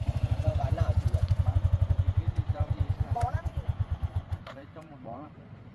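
Small underbone motorcycle engine idling with a rapid, even putter, stopping short about four seconds in.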